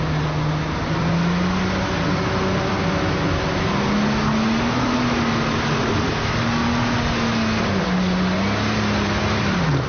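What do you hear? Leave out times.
Toyota Land Cruiser pickup's 4.5-litre straight-six petrol engine working hard as the truck climbs through deep mud, its note rising and falling with the revs over a steady hiss of tyres churning the mud.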